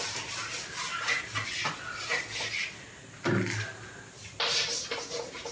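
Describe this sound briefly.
Blackboard duster rubbing chalk off a chalkboard in repeated faint strokes.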